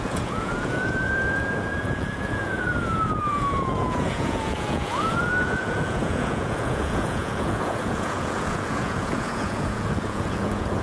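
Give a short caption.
Wind rushing over the microphone with a boat's engine and water noise underneath.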